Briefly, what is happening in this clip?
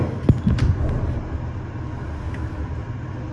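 Fujitec ZEXIA machine-room lift car riding down at 60 m/min.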